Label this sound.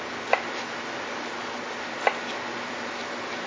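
knife chopping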